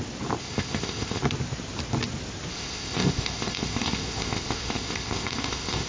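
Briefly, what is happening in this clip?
Dwarf hamster gnawing a shelled peanut: rapid, irregular tiny crunching clicks in quick clusters.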